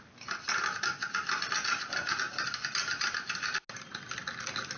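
A small wire whisk beating coffee powder and sugar with a little milk into a thick paste in a small cup: rapid, rhythmic clicking and scraping of the wires against the cup. It breaks off briefly near the end, then carries on more softly.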